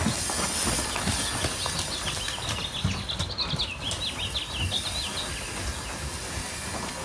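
Muffled hoofbeats of a ridden horse moving over arena sand, coming as soft, uneven thuds. A short run of quick, high chirps sounds through the middle.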